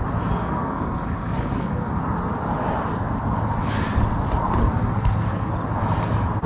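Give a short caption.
Steady, unbroken high-pitched chorus of crickets at dusk, over a faint low rumble.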